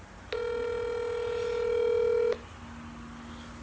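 Telephone ringback tone heard through a phone's speaker: one steady ring lasting about two seconds, starting about half a second in, the sign that the outgoing call is ringing at the other end.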